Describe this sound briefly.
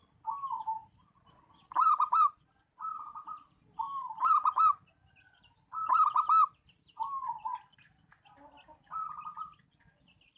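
Zebra dove (perkutut) cooing.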